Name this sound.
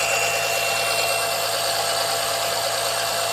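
suction pump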